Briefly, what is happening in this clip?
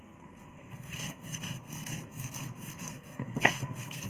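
Stone roller scraping back and forth on a flat grinding stone (sil-batta), crushing sliced onions into paste.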